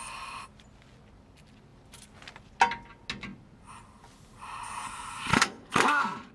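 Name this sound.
impact wrench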